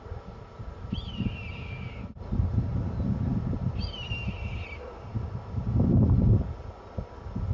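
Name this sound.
hawk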